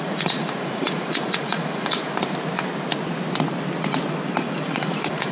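Small, irregular clicks and taps, a few each second, as pieces of fried meat are picked out of a plastic bowl by hand and laid on a pizza base.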